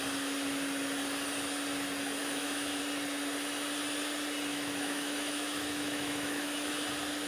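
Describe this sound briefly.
Electric hand mixer beating cake batter in a glass bowl. It is faint for the first two-thirds.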